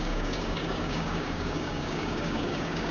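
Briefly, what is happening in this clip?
Water gushing steadily into the drum of a Singer SWM97108X top-load washing machine as it fills.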